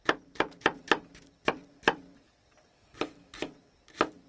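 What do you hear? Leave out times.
Small paring knife chopping shallot on a wooden breadboard: irregular sharp taps of the blade on the board.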